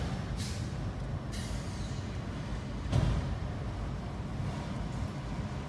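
Autorack freight cars of a slowly moving train rolling over the crossing, heard from inside a car: a steady low rumble with a few short, sharp noises, the loudest a heavy knock about two and a half seconds in.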